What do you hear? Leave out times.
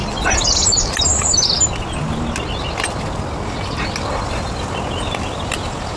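Knife cuts biting into a birch branch while a beaver cut is carved.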